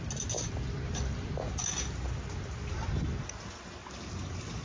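A few light clinks and taps of bowls and utensils over a low, steady background rumble.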